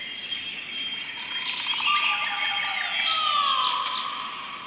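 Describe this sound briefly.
Many birds chirping and calling over a steady high-pitched whine.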